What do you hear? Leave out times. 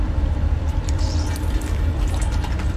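Wet squelching and dripping as raw shellfish meat is squeezed and pulled apart by hand over a stainless-steel tray, liquid running off it into the tray, over a steady low hum.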